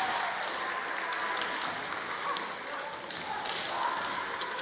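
Kendo hall din: scattered sharp clacks of bamboo shinai and thuds of feet stamping on the wooden floor, mixed with short shouts from the fencers.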